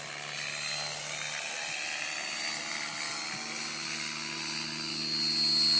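Electric Align T-Rex 700 flybarless RC helicopter in flight: a steady rotor drone with a thin high motor whine, growing louder toward the end as it comes closer.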